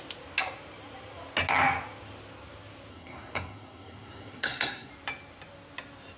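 A spoon clinking against a bowl and an empty glass jar set down on a hard countertop: a string of short sharp clinks and knocks, the loudest a ringing knock about one and a half seconds in, with a quick cluster of knocks around four and a half seconds in.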